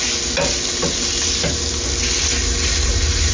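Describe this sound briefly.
Ramen noodles and mixed vegetables sizzling in a stainless steel frying pan as they are stir-fried, with the utensil clicking and scraping against the pan now and then.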